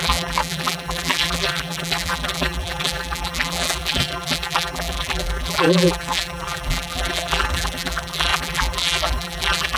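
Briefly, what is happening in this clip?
Footsteps on a dirt path scattered with dry leaves, walking at a steady pace.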